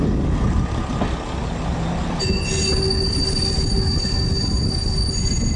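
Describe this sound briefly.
AC Cars railbus running past close by, a heavy low rumble of its diesel engine and wheels on the rails.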